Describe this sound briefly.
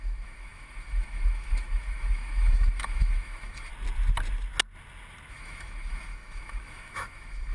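Mountain bike rolling fast down a rough dirt trail, picked up by a helmet-mounted camera: a constant buffeting rumble of wind on the microphone, the bike rattling over stones and roots, and scattered sharp clicks and knocks from the bike.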